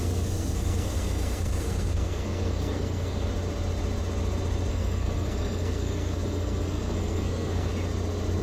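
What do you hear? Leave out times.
Škoda ForCity Smart Artic tram running, heard from inside the passenger car: a steady low rumble from the running gear and motors.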